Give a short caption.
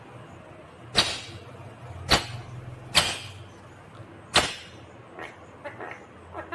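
Indian ringneck parakeet (rose-ringed parakeet) giving six loud, short, sharp screeches, irregularly spaced, with softer quick chattering in the gap before the last one.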